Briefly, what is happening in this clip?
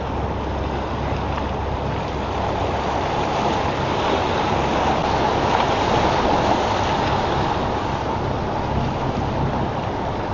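Steady wind and water noise with the low drone of motor boat engines.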